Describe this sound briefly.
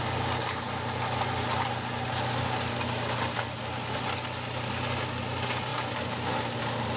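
John Deere tractor running steadily while its PTO-driven flail mulcher shreds olive pruning branches, with the crackle and splintering of wood being chopped over the engine and rotor.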